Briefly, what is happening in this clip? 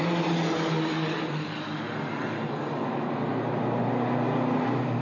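Pre-war racing car engine running as the car drives along the street circuit.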